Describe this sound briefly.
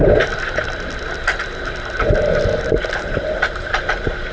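Underwater sound in a swimming pool during an underwater hockey game: scattered sharp knocks and clatter from play over a steady high hum.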